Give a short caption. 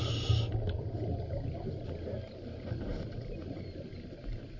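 A scuba diver breathing through a regulator underwater.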